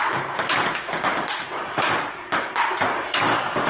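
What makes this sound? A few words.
table tennis ball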